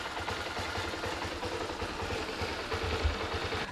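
A small engine running steadily, with a rapid low chugging and a steady hum.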